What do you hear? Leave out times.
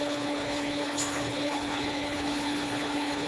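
Electric meat slicer running with a steady motor hum.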